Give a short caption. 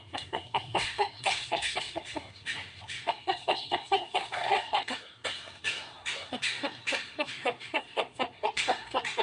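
Chickens clucking in a dense run of short, rapid calls.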